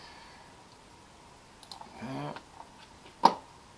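Computer mouse clicking: a pair of faint clicks about two seconds in, then one sharp, much louder click near the end. A brief murmur of a man's voice falls between them.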